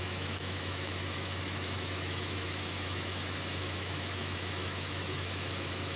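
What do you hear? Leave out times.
Steady low hum and fan-like noise from a powered-up edgebanding machine whose glue pot is heating toward temperature.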